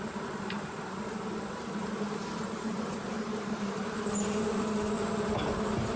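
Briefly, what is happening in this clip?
Honey bees buzzing in a steady hum over an opened hive during an inspection. Scattered sharp clicks and knocks.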